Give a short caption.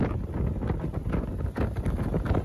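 Heavy wind buffeting on the microphone of a camera riding on a moving vehicle's roof, over a steady rumble of road and engine noise.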